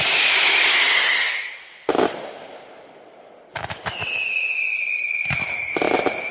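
Fireworks going off: sharp bangs and crackling with a hissing spell, then from about halfway through a long whistle that slides slowly down in pitch while more bangs go off.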